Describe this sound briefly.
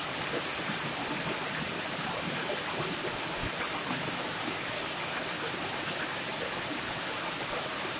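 Waterfall spilling off a rock ledge and cascading down layered rock into a rocky creek: a steady rushing of water with a constant high hiss.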